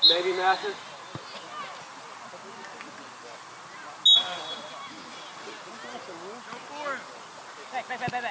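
Distant shouting voices of players across an open soccer field. About three and a half seconds in comes a short, high referee's whistle blast, the loudest sound, with a fainter blast right at the start.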